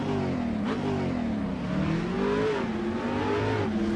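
Car engine revving, its pitch rising and falling several times as the throttle is blipped, then holding a steadier note near the end.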